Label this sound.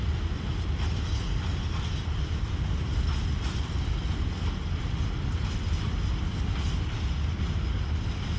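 diesel locomotive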